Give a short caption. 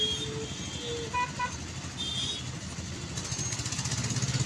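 Slow road traffic in a jam: vehicle engines running under repeated horn honking.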